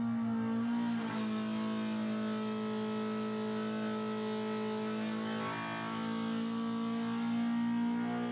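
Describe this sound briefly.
Big-bore Polaris RZR Pro R four-cylinder engine in a wide-open-throttle dyno pull, running on a 3D-printed prototype 68 mm throttle body with a freshly loaded tune. It runs loud and steady under load, its pitch climbing slowly in small steps as engine speed sweeps up toward about 9,000 rpm.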